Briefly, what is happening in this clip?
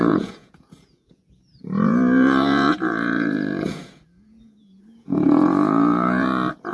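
A bull Cape buffalo pinned down by lions gives long distress bellows.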